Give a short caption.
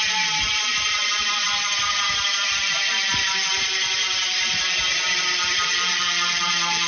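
Scribe Duty-D rear wheel's freehub buzzing as the wheel freewheels, a rapid run of ratchet clicks. The click rate and pitch fall slowly as the wheel spins down.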